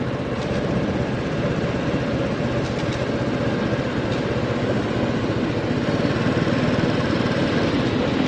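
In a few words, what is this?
motorcycle engine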